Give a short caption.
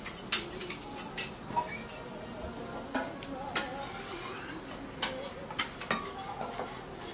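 Metal spatula scraping and clinking on a flat iron teppan griddle: irregular clicks and scrapes.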